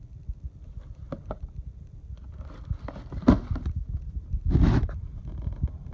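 Cardboard shoebox being handled and tilted: rubbing, rustling and light knocks, with a sharp knock about three seconds in and a half-second scrape about four and a half seconds in.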